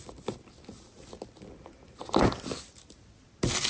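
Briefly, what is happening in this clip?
Tissue paper crinkling and rustling as it is folded and wrapped by hand, in stretches with short pauses, and two sharp clicks.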